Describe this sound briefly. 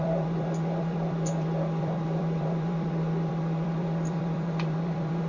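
Steady hum with an even hiss of room noise, unchanging throughout, with a few faint light clicks.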